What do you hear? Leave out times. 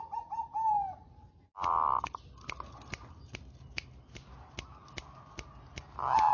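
Zebra dove (perkutut) cooing.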